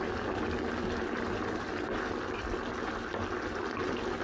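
Thick, sticky pork humba sauce simmering and bubbling in a stainless steel pot as a spatula stirs through it, with a few sharp clicks of the spatula against the pot.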